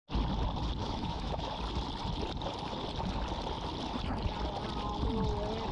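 Seawater sloshing and gurgling around a GoPro camera in the surf, steady throughout, with the sound dropping out completely for a split second near the start.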